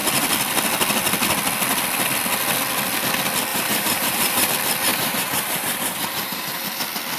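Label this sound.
snow cone machine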